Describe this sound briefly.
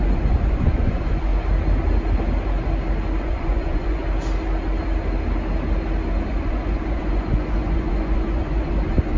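Diesel locomotive running steadily with a low rumble.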